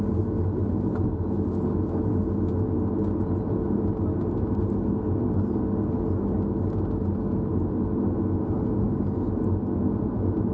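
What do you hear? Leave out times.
Steady cabin noise inside a Boeing 737 MAX 8 as it taxis: the CFM LEAP-1B engines' even hum with a constant mid-pitched tone, heard from a window seat over the wing.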